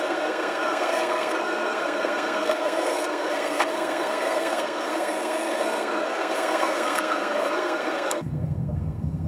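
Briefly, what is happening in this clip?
Benchtop drill press running, with a steel ball-peen hammer head pressed against the attachment spinning in its chuck: a steady abrasive scraping over the motor's hum as the rust is stripped off the head.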